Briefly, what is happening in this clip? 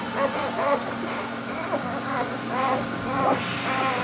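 One-week-old puppies suckling from their mother, giving many short high squeaks and whines that rise and fall.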